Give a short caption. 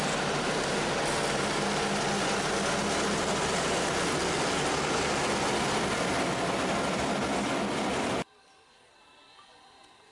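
Chicago and North Western bi-level passenger coaches rolling past close by, a steady heavy rumble of wheels on rail with occasional sharp clacks.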